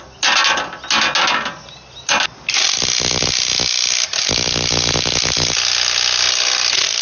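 A few short rattling bursts, then from about three seconds in a cordless impact wrench hammering continuously on a car's wheel lug nut to undo it, with a brief break just after four seconds.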